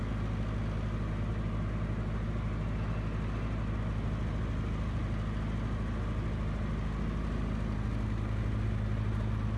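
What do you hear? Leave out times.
Perkins-engined 20 kW diesel generator set running steadily under load, together with the resistive load bank it is powering.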